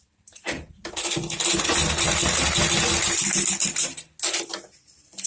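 Usha sewing machine running, stitching a zipper onto track-suit fabric: a run of rapid needle stitching starting under a second in and lasting about three seconds, followed by a few short handling sounds near the end.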